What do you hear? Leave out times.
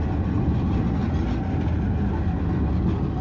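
Electric city trams running on street track.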